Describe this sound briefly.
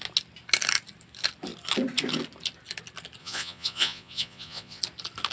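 Cooked crab being eaten by hand.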